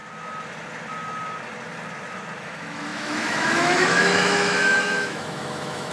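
Work truck's reversing alarm beeping three times, about once a second, over the truck's engine running. Around the middle a louder rush of noise with rising tones takes over for about two seconds.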